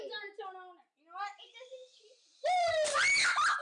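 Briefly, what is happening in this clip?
Children's voices making wordless calls and laughter.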